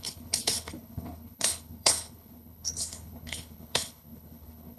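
Ratchet strap buckle being worked to tighten the strap around a kerfed wooden horn port: a series of sharp clicks at uneven intervals as the strap is drawn tight to clamp the bent panel.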